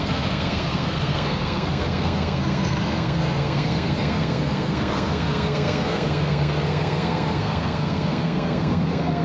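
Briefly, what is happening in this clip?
A steady low engine-like rumble with a hiss over it, unchanging throughout.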